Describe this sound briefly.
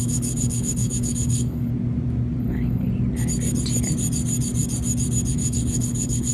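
Flat sharpening stone drawn in quick, even strokes against the steel cutting edge of a Gracey 1-2 curette, a fine rasping scrape, honing the blade's low cutting edge.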